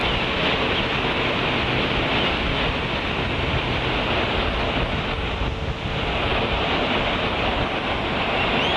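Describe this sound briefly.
Steady wind noise on an outdoor nest-cam microphone.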